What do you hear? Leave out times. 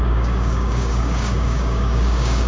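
A steady low hum of room noise, with faint scattered clicks and rustles of someone moving about and handling things.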